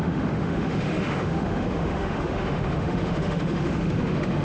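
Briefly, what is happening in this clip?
Military helicopter flying past: loud, steady rotor and engine noise.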